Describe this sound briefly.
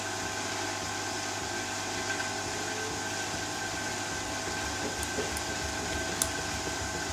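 Front-loading washing machine running with a load of Birkenstock sandals in the drum: a steady motor hum with a few steady tones.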